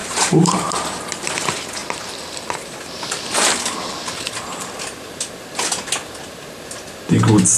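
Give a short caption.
Scattered bursts of rustling and handling noise with a few short, low vocal sounds, echoing in a small concrete room.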